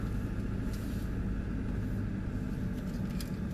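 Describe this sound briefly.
Four-wheel-drive truck's engine running steadily at low road speed, heard from inside the cab as an even low drone. A few faint clicks or rattles sound over it.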